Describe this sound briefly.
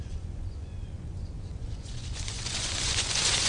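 Outdoor nature ambience.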